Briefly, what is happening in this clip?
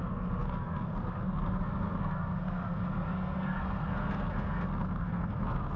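Stock hatch race car driven hard on a dirt track, heard from inside its stripped cabin: a loud, steady engine and road rumble, with the engine note rising and falling now and then.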